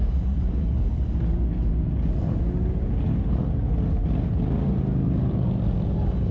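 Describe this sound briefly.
Motorcycle engines running in a slow, continuous parade of bikes passing close by.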